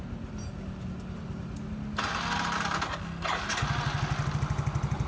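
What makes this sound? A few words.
scooter engine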